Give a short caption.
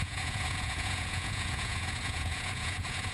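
Touring motorcycle's engine running steadily at cruising speed, with constant wind rush over the microphone.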